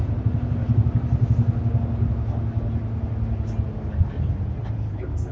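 Interior of an Ikarus 435 articulated city bus under way: its diesel engine runs with a steady low rumble and hum through the cabin, with a few light clicks near the end.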